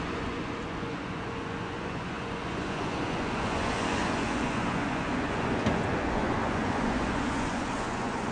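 Road traffic noise: a steady wash of passing vehicles, with a brief low rumble near the end.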